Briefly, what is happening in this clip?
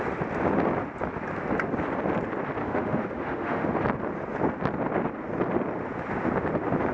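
Wind buffeting the microphone of a helmet camera on a moving road bicycle: a steady rushing noise that swells and eases in gusts.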